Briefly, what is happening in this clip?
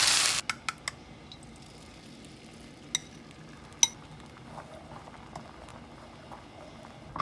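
Wooden spoon scraping and stirring fried rice in a nonstick frying pan.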